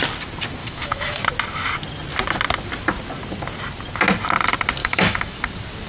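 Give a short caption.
A parrot's beak and feet tapping and clicking on a wooden bench as it walks along it.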